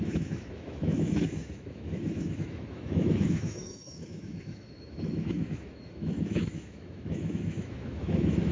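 Freight train of crude oil tank cars rolling slowly around a curve. The wheels clatter in a rhythm, swelling about once a second, under a thin high steady squeal from wheel flanges on the curved rail.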